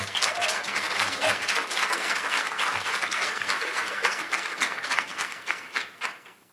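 Audience applauding after a speech, a dense patter of many hands clapping that dies away about a second before the end.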